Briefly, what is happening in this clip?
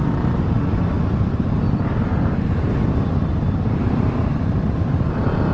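A crowd of motorcycles idling together, a steady low rumble.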